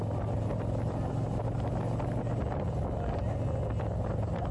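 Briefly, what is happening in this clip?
Touring motorcycle engine running steadily on the move.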